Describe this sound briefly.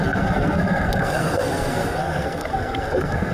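Scuba divers breathing through their regulators, heard underwater.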